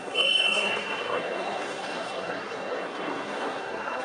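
A referee's whistle blown once, a short shrill blast of under a second, about a third of a second in, over the steady chatter of a crowd in a large sports hall.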